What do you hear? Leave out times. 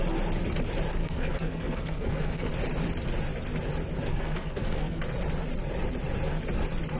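Vehicle engine running as it drives slowly over a rough, rocky dirt track, with many sharp clicks and rattles from the jolting ride.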